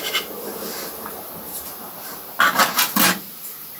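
Plastic pager case and circuit board handled with a screwdriver: a few short sharp clicks and scrapes a little past halfway, then a single light tick near the end, against near silence.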